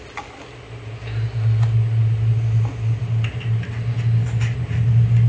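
Scattered small clicks and taps from handling a PVS-14 night vision monocular and its objective lens cap, over a low steady hum that comes in about one and a half seconds in.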